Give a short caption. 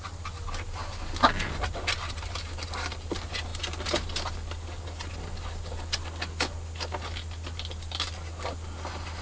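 Ball bungee cords being worked through the holes of a fabric sunshade by hand: scattered clicks, rattles and rustles over a steady low hum.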